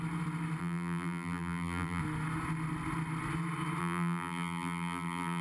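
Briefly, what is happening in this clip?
Gaui 500X quadcopter's electric motors and propellers droning steadily, heard loud and close from a camera mounted on the craft.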